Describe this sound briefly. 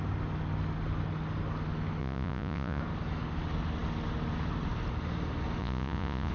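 Small fishing boat's engine running steadily as it passes, a low even drone under a hiss of wind and water.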